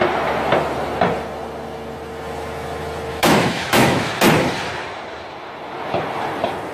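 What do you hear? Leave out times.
Gunfire at a demonstration of wheeled armoured fighting vehicles: a long run of rapid, continuous shots.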